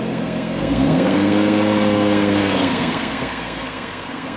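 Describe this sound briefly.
2011 Ford Mustang V6's 3.7-litre V6 through its stock Ford mufflers.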